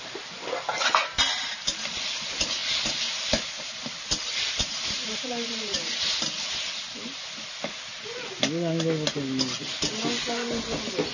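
Tomatoes and potato cubes sizzling in hot oil in a steel kadai, with a spoon clicking and scraping against the pan as it stirs. The sizzle grows louder about half a second in, as the potatoes go into the pan.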